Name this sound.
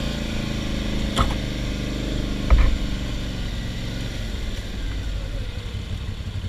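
ATV engine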